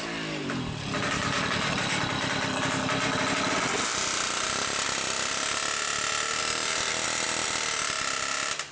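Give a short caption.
Yamaha F1ZR drag bike's 116cc two-stroke engine revved through its expansion-chamber exhaust.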